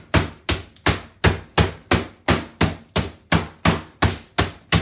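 Meat mallet pounding a butterflied chicken breast through parchment paper on a countertop, flattening and tenderizing it: steady, even strikes at about three a second.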